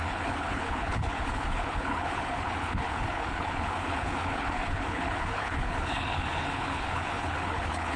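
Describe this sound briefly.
Steady background hiss and low hum, with scattered light clicks and scrapes as a cardboard tube is handled and cut with a snap-off utility knife.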